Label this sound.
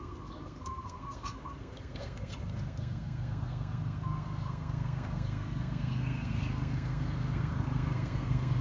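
bird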